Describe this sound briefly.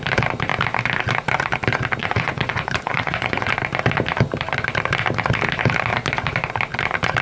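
Fast, continuous typing on mechanical keyboards, a dense run of keystroke clacks. Two different keyboards are typed on one after the other.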